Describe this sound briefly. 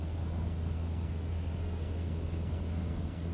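Cessna A152 Aerobat's four-cylinder Lycoming O-235 engine and propeller running at a steady power setting in flight, a constant low drone heard from inside the cockpit.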